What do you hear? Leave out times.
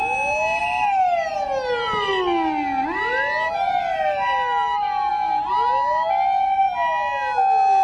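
Sirens of Japanese emergency vehicles, an ambulance and fire engines, pulling out one after another. A two-tone hi-lo siren alternates steadily, overlapped by wailing sirens that slide slowly up and down in pitch.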